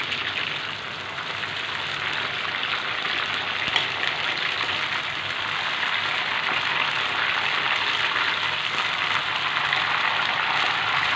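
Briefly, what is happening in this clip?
Flour-coated chicken pieces deep-frying in hot oil in a wok on high heat.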